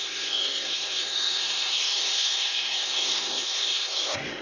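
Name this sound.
angle grinder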